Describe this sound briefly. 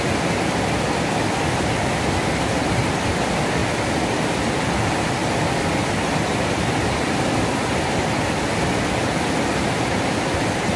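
A small waterfall pouring over a weir into a fast river: loud, steady rushing of falling and churning water.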